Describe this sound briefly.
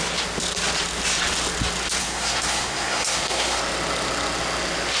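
Handling noise from a handheld camera carried down a carpeted hallway: scattered light clicks and knocks.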